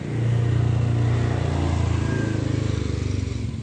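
A motor vehicle's engine passing close by: a low, steady engine note that swells just after the start and fades away near the end.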